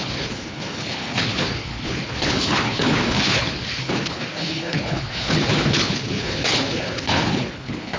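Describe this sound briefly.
Boxing-glove punches landing with irregular slaps and thuds as several pairs spar at once, mixed with foot shuffles on the mats and indistinct voices in a small room.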